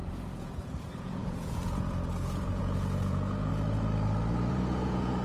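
JCB 3DX backhoe loader's diesel engine running, revving up about a second in and staying at higher revs.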